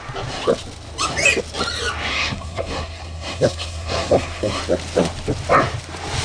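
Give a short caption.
Pigs grunting in short, repeated grunts, with a few louder squeals, over a steady low hum.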